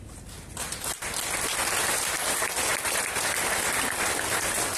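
Church congregation applauding, the clapping rising about a second in and beginning to thin near the end.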